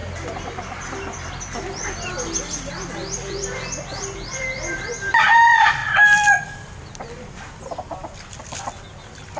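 A rooster crowing once, loudly and for about a second, midway through. Before it, hens cluck and a small bird gives a quick run of high chirps.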